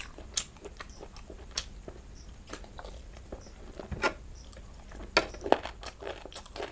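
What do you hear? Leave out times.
Close-miked eating sounds of a person chewing a mouthful of rice and curry, with sharp wet mouth clicks and smacks throughout.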